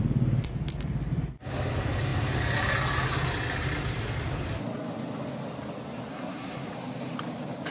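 Steady background traffic and workshop noise, with a low hum that stops about four and a half seconds in, and a few light clicks and taps of hands working the moped's floor mat and panel.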